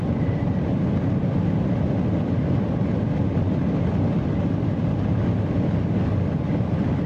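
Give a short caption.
Jet airliner cabin noise in flight: a steady, deep rushing drone that does not change.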